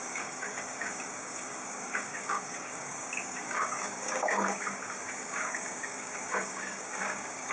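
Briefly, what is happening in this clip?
Bathroom tap running steadily into a plastic tub of soapy water in a sink.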